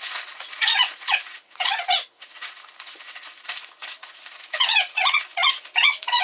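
Sleeping pad squeaking as it is pressed down and rolled up tightly by hand: runs of short, high, wavering squeaks that come in bunches with each push.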